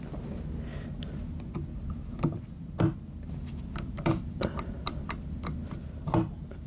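Scattered clicks and knocks as a stand mixer's metal planetary is turned and pushed up onto its shaft so its gears mesh; about six separate clicks, the loudest about three seconds in and near the end.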